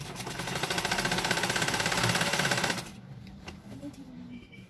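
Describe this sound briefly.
Black domestic sewing machine stitching a bed sheet's edge.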